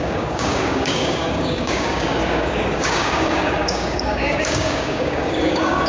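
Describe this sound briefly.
Badminton rally: sharp racket-on-shuttlecock hits at irregular intervals, with a few shoe squeaks on the court floor, over the background chatter of a large echoing hall.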